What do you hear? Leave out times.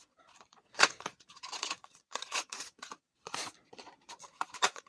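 Cardboard medicine boxes being handled and blister packs of capsules slid out of them, with crinkling, scraping and many short plastic clicks as the blisters are dropped onto a glass table.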